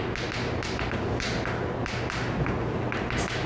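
Chalk writing on a blackboard: a quick, irregular run of sharp chalk clicks and taps against the board, several a second, as the characters are written in short strokes.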